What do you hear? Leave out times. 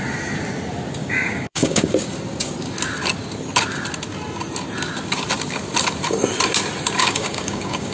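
Light, irregular clicks and short metallic clinks as gloved hands handle small metal parts during a scooter oil change.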